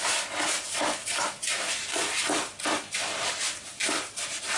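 Wet coarse sea salt mixed with egg white being stirred by hand in a plastic bowl: a repeated gritty scraping, about three strokes a second.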